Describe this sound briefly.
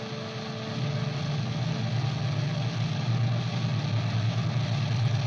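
Solo electric guitar and effects drone improvisation.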